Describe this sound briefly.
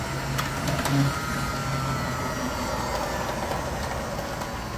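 Model electric locomotive (Roco Swiss Be 4/6, DC) running on the track: its small electric motor gives a steady whirring hum with a faint whine, with a few light clicks from the wheels on the rails.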